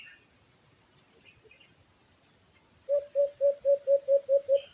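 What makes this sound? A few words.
dove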